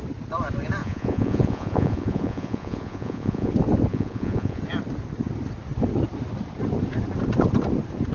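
Wind buffeting the microphone outdoors: a low, gusting rumble that rises and falls, with a few brief voice fragments in the first second.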